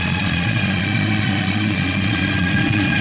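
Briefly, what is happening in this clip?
Motor grader's diesel engine running under load as it pushes soil, a steady low drone with a whine that rises and falls slowly.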